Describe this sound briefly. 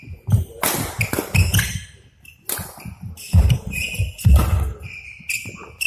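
Badminton rally on an indoor court: sharp racket strikes on the shuttlecock, sports shoes squeaking briefly on the court floor, and footfalls thudding as the players lunge and jump.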